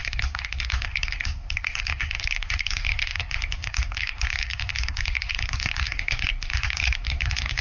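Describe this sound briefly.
Fast continuous typing on a Monka 6067 aluminium gasket-mount keyboard with Sillyworks HMX Hyacinth V2U linear switches and no PE foam, PBT keycaps clacking in a dense, steady stream of keystrokes.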